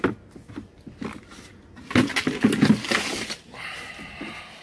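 Plastic glove box of a Nissan X-Trail T31 being handled and pushed back into the dashboard: scattered clicks and knocks, then a denser run of knocking and rubbing about two seconds in. A brief squeaky scrape of plastic on plastic follows near the end.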